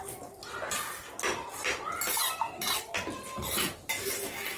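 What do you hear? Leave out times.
Metal forks clinking and scraping against plates as people eat noodles, several sharp clinks spread out at uneven intervals.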